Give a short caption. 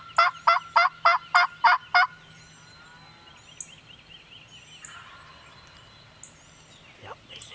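Turkey calling.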